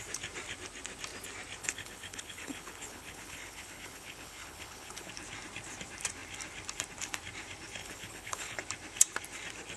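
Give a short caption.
Rough collie mother panting steadily while her week-old puppies nurse.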